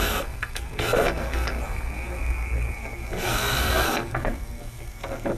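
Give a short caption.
Power drill running in several short bursts, over a steady low hum.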